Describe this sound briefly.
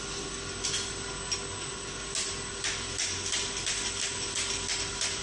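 Packaging conveyor line with a laser coding machine running.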